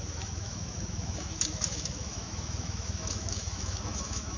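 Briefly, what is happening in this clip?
Dry leaves and twigs crackling, with scattered sharp snaps.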